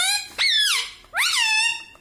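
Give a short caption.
Rose-ringed parakeet giving a string of high, squeaky calls that slide up and down in pitch.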